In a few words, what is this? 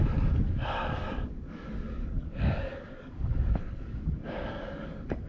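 breathing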